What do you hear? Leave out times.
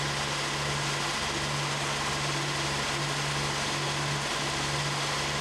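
Steady marine engine drone with a strong low hum under a loud even hiss.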